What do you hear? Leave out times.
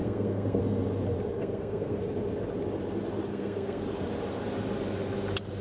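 A 1992 Ford Ranger's 2.9-litre V6 engine running as the truck moves, heard from inside the cab.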